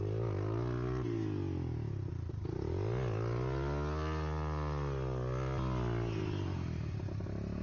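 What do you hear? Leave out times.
Enduro dirt bike engine revving up and down over and over as the bike is worked through a muddy rut at low speed.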